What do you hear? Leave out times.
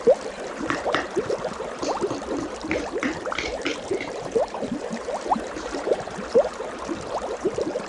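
Slime being kneaded and squished by hand in a bowl: an irregular run of small wet squelches and pops.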